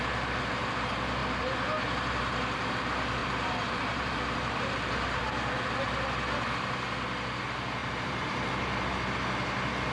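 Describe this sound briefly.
Heavy diesel engine of construction machinery running steadily.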